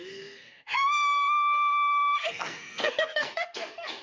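A woman's mock scream, held loud at a single high, whistle-like pitch for about a second and a half after a short breathy intake, then breaking into laughter.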